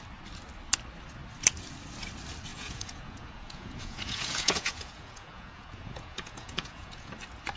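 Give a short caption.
Hands working with sticks and branches: scattered sharp clicks and snaps of wood.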